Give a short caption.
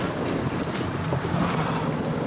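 A boat's engine running steadily as a low hum, under an even rush of wind and sea noise.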